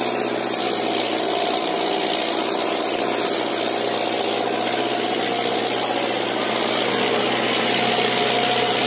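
Sonalika 750 tractor's diesel engine running hard and steady under heavy load while dragging a harrow through deep dirt, getting a little louder near the end.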